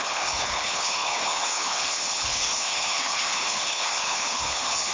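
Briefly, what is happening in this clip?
Oxy-fuel brazing torch flame hissing steadily while it heats the ground-out crack in a cast-iron plate and melts brazing rod into it.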